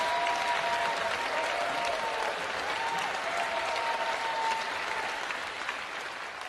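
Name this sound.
applause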